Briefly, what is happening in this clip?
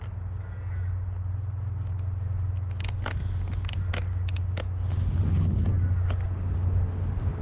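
Footsteps and handling knocks on dry leaves and grass, a few separate thumps spread through.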